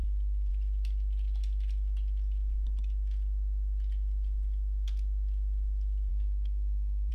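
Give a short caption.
Computer keyboard typing: irregular key clicks in short runs, with a few pauses. Under it runs a loud, steady low hum.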